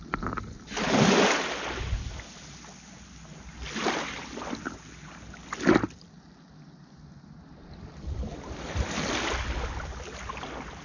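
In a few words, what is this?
sea waves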